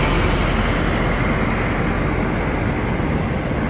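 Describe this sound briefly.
Twin-engine jet airliner taxiing some way off, its engines giving a steady rumble and hiss.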